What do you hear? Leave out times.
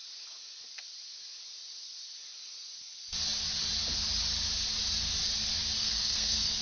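Steady high-pitched chorus of cicadas.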